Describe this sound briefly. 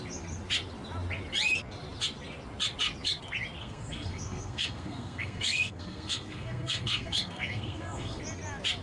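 Birds giving short, sharp calls over and over, often two or three in quick succession, above a steady low background rumble.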